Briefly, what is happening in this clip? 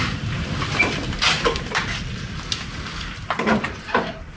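A run of irregular knocks and clunks.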